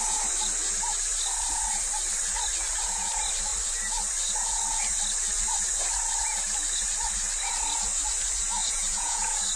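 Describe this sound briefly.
Steady high-pitched chorus of night insects.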